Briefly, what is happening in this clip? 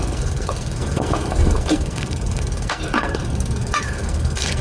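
Scattered sharp metallic clicks and taps of a hand tool working at a bicycle's crank and chainring, removing the screws of a broken chain guard, over a steady low hum.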